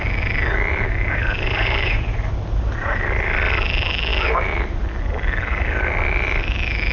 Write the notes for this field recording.
frog concert at Moorlinse pond, noise of nearby Autobahn, a bit of rain and wind, an aircraft descending to Tegel airport, frogs compete in volume, than fade out, (SD702, Audio Technica BP4025)